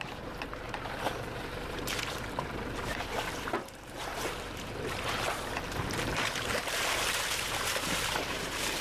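Sea water splashing and sloshing at the side of a small boat, with scattered short knocks and clicks from handling on board.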